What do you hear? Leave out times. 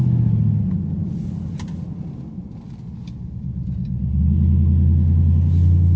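Pickup truck's engine and exhaust heard from the cab while driving.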